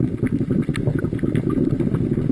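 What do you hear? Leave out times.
Muffled underwater rumble of a scuba dive, heard with the microphone under water, with the bubbling and hiss of divers' breathing rising now and then and easing off for a moment several times.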